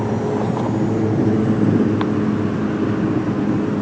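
Steady low machine hum, a motor or engine running at an even pitch.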